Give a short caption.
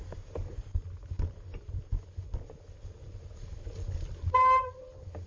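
Mountain bike riding on a snowy trail heard on a GoPro: a steady low rumble from the ride.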